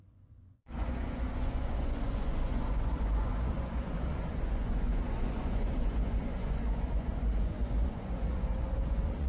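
Loud, steady city street traffic noise with a heavy low rumble, starting suddenly about half a second in.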